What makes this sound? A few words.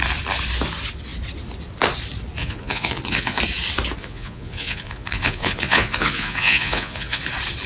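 chalk block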